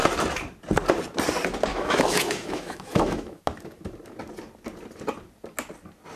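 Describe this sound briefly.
Cardboard packaging being handled: boxes rubbing and sliding against each other in two longer bursts, with a few light knocks.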